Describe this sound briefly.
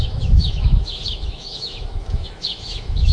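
Small birds chirping in quick, repeated short notes, with an uneven low rumble coming and going underneath.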